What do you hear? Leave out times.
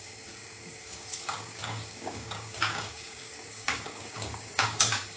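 A cooking spoon stirring boiled chickpeas and potatoes in a stainless steel saucepan: scattered soft scrapes and clacks against the pan.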